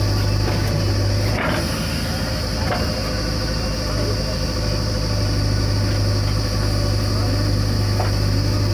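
Diesel engine of a JCB 3DX backhoe loader running steadily while it digs soil and dumps it into a tractor trolley, with a sharp knock about one and a half seconds in and a lighter one about a second later.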